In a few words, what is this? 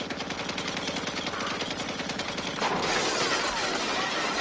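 machine gun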